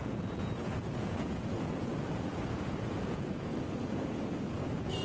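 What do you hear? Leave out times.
Motorcycle on the move, with a steady rush of wind and road noise over the engine's drone.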